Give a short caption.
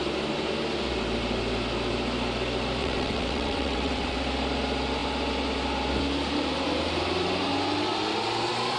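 Modified Toyota 86's 2.0-litre flat-four running through GReddy twin exhaust mufflers on a chassis dyno.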